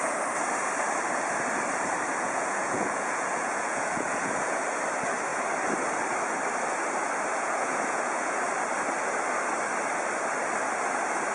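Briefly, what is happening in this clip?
Muddy floodwater rushing down a small concrete-lined river swollen by torrential rain and running close to overflowing.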